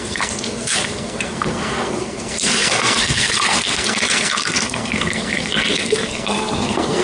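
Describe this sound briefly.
Rice being rinsed by hand in a plastic bowl in a stainless steel sink.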